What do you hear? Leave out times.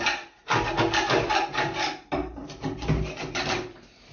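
Hand scraper dragged over a door's thick, peeling layer of gloss paint, several rough scraping strokes lifting the paint off.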